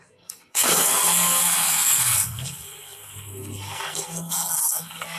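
Electric hand blender switched on about a second in, whirring loudly as it churns oil and mint water together in a steel bowl, then running quieter and unevenly for the rest.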